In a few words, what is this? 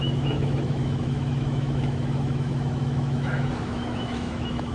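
motor hum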